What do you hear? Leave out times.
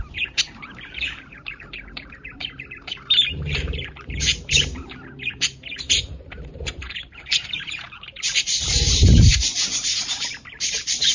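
Budgerigars chirping and chattering in many short high calls.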